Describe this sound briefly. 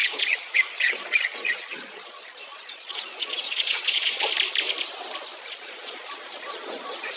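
Outdoor nature ambience of many birds chirping rapidly.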